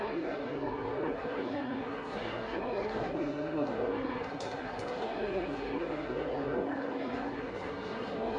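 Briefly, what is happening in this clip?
The ring of twelve heavy church bells at York Minster, cast in 1925, being rung full-circle by a band on the ropes: steady rows of strikes sweeping down in pitch from treble to tenor, one row after another without a break.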